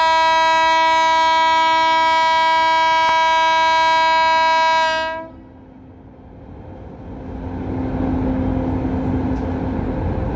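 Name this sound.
train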